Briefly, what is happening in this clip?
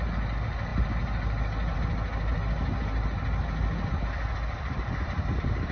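The Caterpillar diesel engine of an Ag-Chem Terra-Gator 1844 floater runs steadily throughout.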